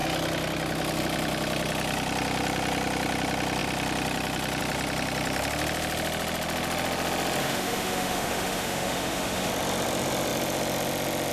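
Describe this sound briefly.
Yanmar 3TNE82A three-cylinder diesel engine of a John Deere 3215B fairway mower running steadily at idle.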